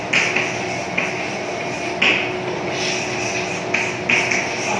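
Chalk writing on a blackboard: a series of short, faint scratches and taps as the chalk strokes out a word.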